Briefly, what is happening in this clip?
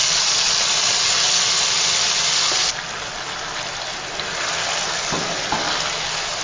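Wet coriander-leaf and tamarind paste sizzling in a kadai of hot oil with whole garlic cloves and dried red chillies, stirred with a wooden spatula.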